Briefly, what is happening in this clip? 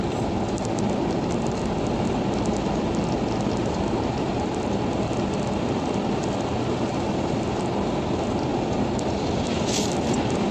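Steady road and engine noise heard inside a car's cabin while it drives at highway speed on a wet road.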